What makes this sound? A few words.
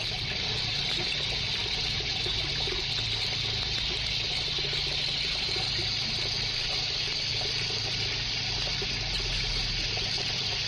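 water pump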